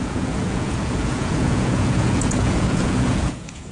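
A few quiet keystrokes and a click on a laptop keyboard as the code is edited and run. Under them is a steady rustling noise that cuts off suddenly shortly before the end.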